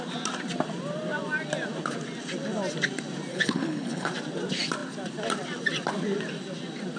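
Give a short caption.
Pickleball rally: a paddle striking the hard plastic ball again and again with sharp pocks at irregular intervals.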